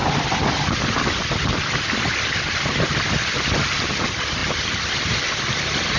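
Speedboat underway: a steady engine hum under the rush of water along the hull and wind on the microphone, with frequent short thumps.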